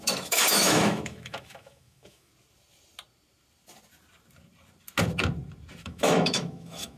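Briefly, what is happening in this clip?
Hollow sheet-metal clunks and a scrape from an air handler's filter slot and its metal filter clips being handled.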